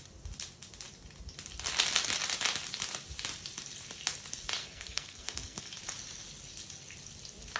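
Curry leaves spluttering in hot oil with cumin, chana dal and urad dal: a loud burst of sizzling and crackling about one and a half seconds in, then scattered popping, with another short burst near the end.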